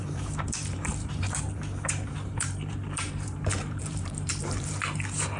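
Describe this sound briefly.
Close-miked eating of mutton curry and rice by hand: wet chewing and lip smacks, with many small irregular clicks.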